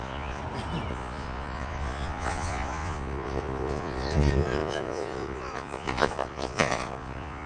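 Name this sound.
skateboard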